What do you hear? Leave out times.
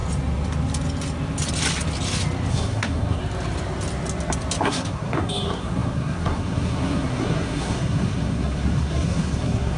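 A steady low motor hum, like an engine running, with scattered light clicks and clinks.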